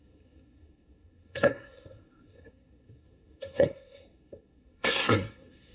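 Knife cutting fruit on a wooden cutting board: three sharp knocks of the blade on the board about two seconds apart, the last a quick double.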